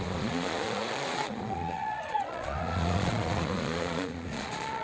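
Car engines revving up and down in repeated rising and falling glides, with tire squeals about two seconds in and again at the end.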